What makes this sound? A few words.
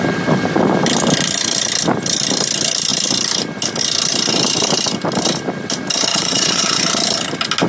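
wood lathe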